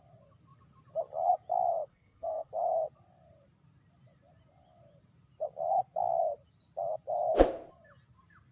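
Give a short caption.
Spotted doves cooing.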